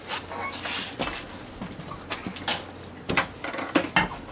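Scattered metal clinks and knocks as a person climbs onto a mini bike and settles on it, with a few louder knocks near the end.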